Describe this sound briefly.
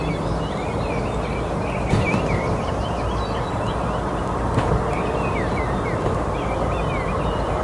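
Small songbirds chirping and singing continuously, many short quick notes overlapping, over a steady low background rumble. A few brief soft knocks stand out now and then.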